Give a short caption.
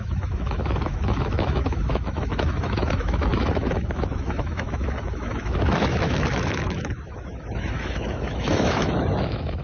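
Wind buffeting the phone's microphone over the low rumble of a moving vehicle being ridden on top of, with a few louder gusts.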